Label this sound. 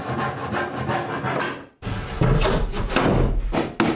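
hammer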